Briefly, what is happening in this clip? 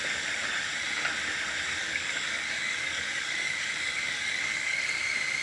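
Small electric food chopper running continuously on its chop setting, its motor and blade whining steadily as it chops green bell pepper, onion and garlic.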